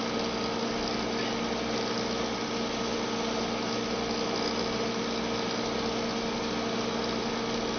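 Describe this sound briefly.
Aquarium air pump and water-current pump running, a steady hum with an even hiss of moving, aerated water.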